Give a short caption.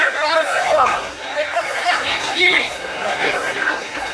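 A group of people chattering, several voices talking over one another.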